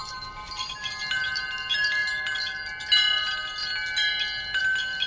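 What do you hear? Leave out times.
Chimes ringing: many high, bell-like tones struck one after another and left to ring over each other.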